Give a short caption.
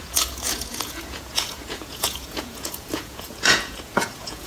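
Close-miked eating of spicy gilo chatpate, a wet mix of crushed instant noodles and vegetables: chewing and biting, with short sharp clinks and scrapes of a metal spoon on a ceramic plate.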